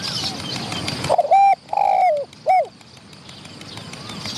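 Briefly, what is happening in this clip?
Spotted dove cooing.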